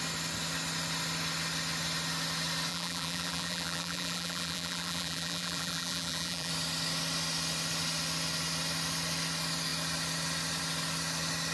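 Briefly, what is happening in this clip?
Sandblasting log siding: a steady, dense hiss of air and abrasive from the blast nozzle over the constant hum of an engine running at a steady speed.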